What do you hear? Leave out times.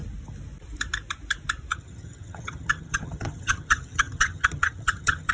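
A hamster nibbling seeds from a millet spray.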